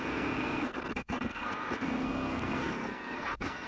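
Electric demolition hammer chiselling into bedrock, a loud continuous hammering that stops for an instant twice, about a second in and near the end.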